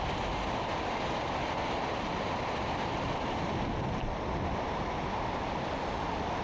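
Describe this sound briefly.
Glacial meltwater stream rushing loudly and steadily over rocks.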